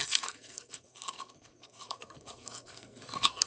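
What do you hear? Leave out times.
Glossy slime being mixed and squished: irregular sticky clicks, crackles and pops, thickening into dense runs of crackling at times.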